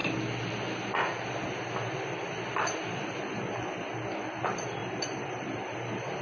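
A hand mixing wheat flour and water into dough in a bowl, with about five short sharp clicks against the bowl. The loudest click comes about a second in.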